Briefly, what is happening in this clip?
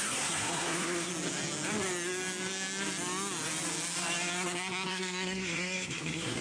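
Dirt bike engines revving hard and backing off in turn as the bikes race up and over the jump, their pitch rising and falling repeatedly over a steady lower engine drone.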